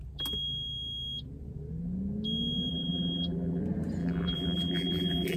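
Air fryer beeping three times, each beep about a second long, as it is set to bake. Its fan motor then starts with a hum that rises steadily in pitch and grows louder as it winds up to speed to preheat.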